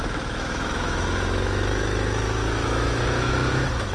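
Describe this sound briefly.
Suzuki DR650's single-cylinder four-stroke engine running under way.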